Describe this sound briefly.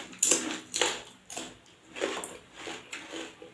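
Close-miked chewing and wet mouth smacking of a person eating a handful of rice and goat curry: a steady run of short, sharp smacks and clicks.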